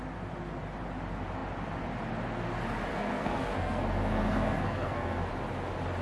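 Road traffic: a vehicle passing, its sound swelling to a peak about three and a half to four and a half seconds in and then easing, over a steady low hum.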